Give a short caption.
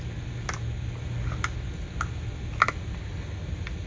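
Irregular sharp clicks and taps, about seven.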